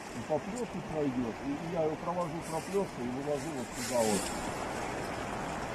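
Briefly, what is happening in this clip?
Steady rush of water from a shallow river riffle, faint and even.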